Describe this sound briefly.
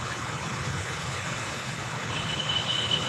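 Pressure sprayer misting cucumber vines: a steady hiss of fine spray from the wand, with a low steady hum underneath.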